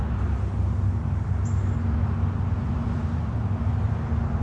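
Steady low mechanical hum with several constant low pitches, even in level throughout, with one brief faint high chirp about one and a half seconds in.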